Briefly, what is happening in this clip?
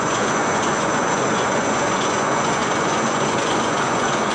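Steel roller coaster train with riders running along its track, a steady loud rolling rumble of wheels on rail with a high whine held over it.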